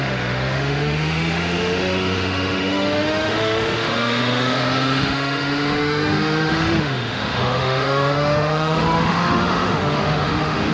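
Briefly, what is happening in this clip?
Triumph Street Triple RS's 765 cc inline three-cylinder engine accelerating hard.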